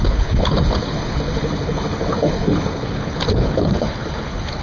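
Knocks and thumps on a fishing boat as the angler moves and handles his gear, in two clusters: one about half a second in and another about three and a half seconds in.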